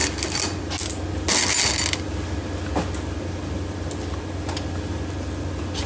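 Pastel M&M candies clicking and rattling together as a handful is gathered, with a brief rustle about one and a half seconds in, then a few faint light ticks as single candies are handled.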